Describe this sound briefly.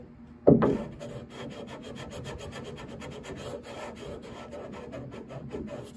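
Hand-sanding the old finish and burn-in fills on a rosewood piano case with 220-grit sticky-back sandpaper on a hard, flat block: fast back-and-forth rasping strokes, broken by a few short pauses, with several louder knocks. It is levelling the repaired finish before French polishing.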